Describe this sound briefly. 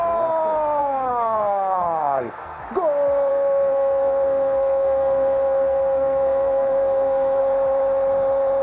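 Spanish-language football commentator's goal call, shouted as a goal is scored.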